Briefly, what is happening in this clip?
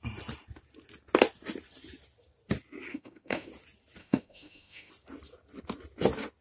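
Brown packing tape being ripped off a small taped cardboard parcel, in a string of short, irregular tearing rips with crinkling between them.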